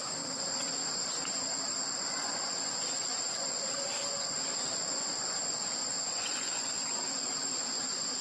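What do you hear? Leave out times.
Steady high-pitched drone of an insect chorus, holding two unchanging shrill pitches throughout, with a few faint brief rustles.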